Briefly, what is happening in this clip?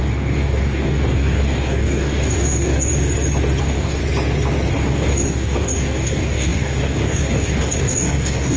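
Heavy truck engine running with a steady low drone.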